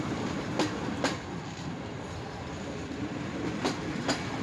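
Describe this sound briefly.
Passenger coaches of a long PKP Intercity TLK train rolling past, a steady rumble with the wheels clacking over rail joints in repeated clusters of sharp clicks.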